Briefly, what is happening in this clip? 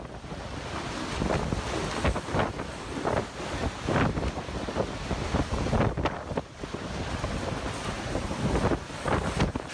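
Violent wind of a waterspout buffeting the microphone in rapid, irregular gusts, over the rush of wind-driven spray and choppy water.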